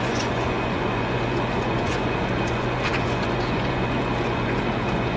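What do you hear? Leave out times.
Steady mechanical hum with an even rushing noise, like a running kitchen fan, with a few faint ticks.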